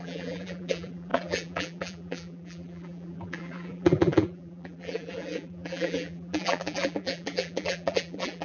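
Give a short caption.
Metal spoon scraping pancake batter out of a bowl into a plastic measuring pitcher, in clusters of quick strokes.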